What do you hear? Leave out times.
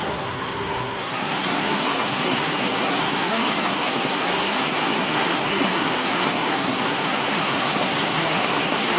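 Forest stream rushing and splashing over rocks and small waterfalls, a steady, full roar of water.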